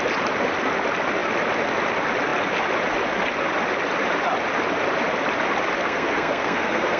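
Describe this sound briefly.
A shallow mountain river rushing over rocks in a riffle: a steady, even sound of running water.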